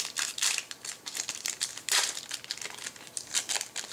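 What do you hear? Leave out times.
Foil wrapper of a Yu-Gi-Oh! Metal Raiders booster pack crinkling and crackling in irregular bursts as it is opened by hand.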